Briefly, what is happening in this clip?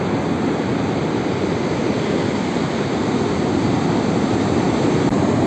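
Steady wash of sea surf on a beach.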